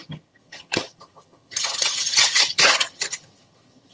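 Cardboard trading cards being handled: a few short taps and rustles, then from about two seconds in a quick run of cards sliding and shuffling against one another, lasting about a second and a half.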